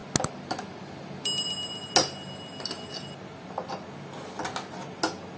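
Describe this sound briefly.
Metal binder clips being opened and pulled off a sheet of paper on a wooden board: a series of irregular sharp clicks.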